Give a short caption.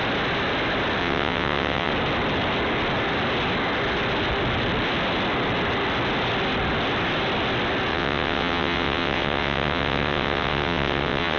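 Radio-controlled Tiger Moth model biplane in flight, heard from its own onboard camera: a loud, steady rush of airflow and motor-and-propeller noise, with a faint steady hum beneath it.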